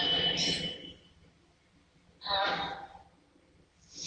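A few short vocal sounds from people in a small room, then a breathy exhale near the end.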